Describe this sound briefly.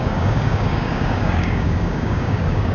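Steady low rumble of street traffic, mostly motorbikes, passing through a junction.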